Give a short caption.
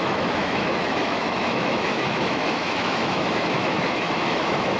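Blue JNR sleeper train's passenger coaches rolling past at speed with a steady rumble of wheels on rail.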